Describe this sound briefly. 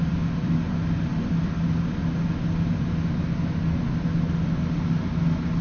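Electric fan running with a steady low hum.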